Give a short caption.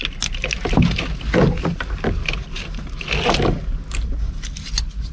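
Irregular rustling, scraping and clicking of automotive wires and corrugated plastic loom being tugged and worked loose from an old truck's wiring harness by hand, with a hand tool at the loom.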